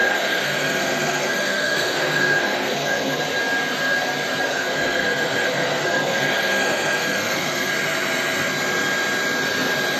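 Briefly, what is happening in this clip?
Handheld electric hair dryer switched on.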